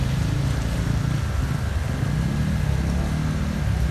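Motorcycle engine running at low speed, heard from the seat behind the rider, with a brief high beep right at the start.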